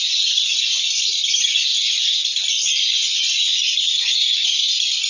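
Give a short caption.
Lovebird ngekek: a long, unbroken, high-pitched chattering trill, kept up at a steady level with only very short breaks.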